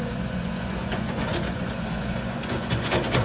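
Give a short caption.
Diesel engine of a Caterpillar crawler excavator running steadily while it digs and loads soil into a dump truck.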